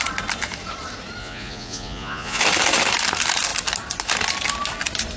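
Plastic snack packets crinkling and crackling as they are handled, with a louder rustle about two and a half seconds in. Birds chirp faintly in the background.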